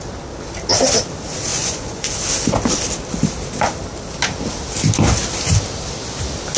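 Goats butting and jostling head to head in straw bedding: a handful of sharp knocks, the loudest about five seconds in, over rustling straw.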